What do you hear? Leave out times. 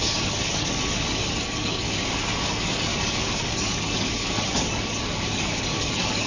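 Kitchen-towel production line machinery with a paper case packing machine running: a steady, even mechanical noise with a thin constant whine and a few light clicks.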